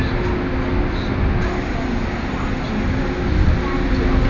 Chiayi Station, Taiwan - In the station platform
In the station platform
Chiayi City, Taiwan, 3 September 2014